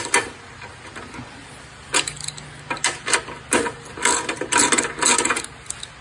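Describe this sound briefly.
Socket ratchet wrench clicking in irregular bursts.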